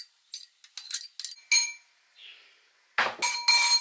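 Glass bowl and chopper container clinking and ringing as sorrel is scooped and tipped from one into the other: a quick run of short clinks, then a louder scraping, ringing rattle of glass about three seconds in.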